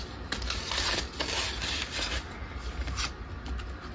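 Paper dollar bills and plastic binder pockets being handled, rustling faintly with a few light clicks scattered through, as cash is slipped into a savings binder's pocket.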